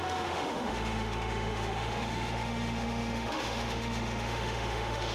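Heavy truck's diesel engine running steadily, stepping up in engine speed about half a second in and holding there.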